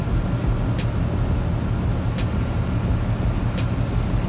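Chevy Caprice engine idling steadily, its sound concentrated low, with a sharp click repeating about every second and a half.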